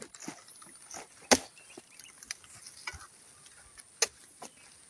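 A few faint, sharp knocks, the loudest about a third of the way in, from oil palm fruit bunches being handled with a hook.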